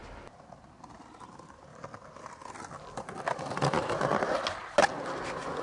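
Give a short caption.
Skateboard wheels rolling on concrete, the rolling noise swelling and fading several times as runs come and go. Sharp clacks of the board hitting the ground or an obstacle come several times.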